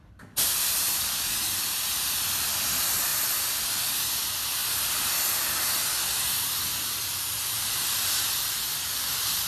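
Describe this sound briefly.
Compressed-air paint spray gun spraying a coat of adhesion promoter onto a plastic car bumper: a couple of short bursts from the trigger.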